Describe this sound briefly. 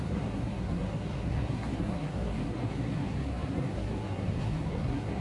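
Steady low drone of running machinery.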